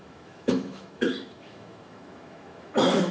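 A person coughing three times: two short coughs about half a second in, half a second apart, then a louder cough near the end.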